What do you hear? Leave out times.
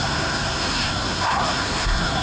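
Butter-and-sugar syrup with popcorn kernels hissing and bubbling softly in a glass-lidded frying pan on the stove, with a faint short crackle or two; no kernels have popped yet.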